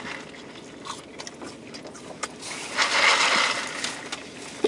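A drink sucked through a straw from a paper fountain cup, with a hissing slurp about three seconds in. Light rustling and small clicks from handling the cup come through the rest of the time.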